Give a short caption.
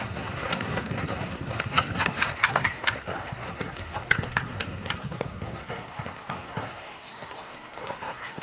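Hoofbeats of an Appaloosa–Percheron cross horse loping on sand footing: a continuous run of soft thuds and clicks in uneven groups.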